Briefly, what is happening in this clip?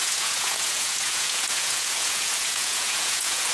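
Steady rain falling on the water of a garden pond: an even hiss of many small drops.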